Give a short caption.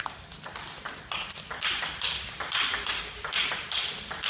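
Table tennis rally.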